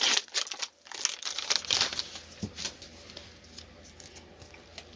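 A foil trading-card pack wrapper being torn open and crinkled in the hands, in quick crackling bursts that die away about two and a half seconds in.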